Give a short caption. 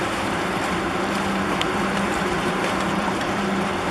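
A boat's engine running steadily with a constant low hum, over a continuous rush of water.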